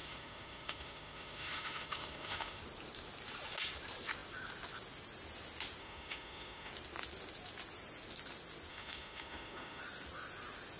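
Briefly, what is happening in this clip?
A steady, high-pitched insect drone holding one continuous tone.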